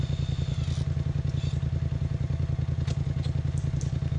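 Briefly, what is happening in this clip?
Quad (ATV) engine running close by, a loud, steady low rumble.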